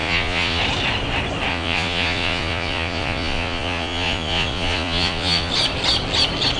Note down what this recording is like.
Sand Island ... Midway Atoll ... laysan albatross soundscape ... open lavalier mics ... birds ... laysan albatross eh eh eh calls are usually made by birds on the nest ... though they may not be ... as the area is now covered with chicks ... bonin petrels ... white terns ... background noise ...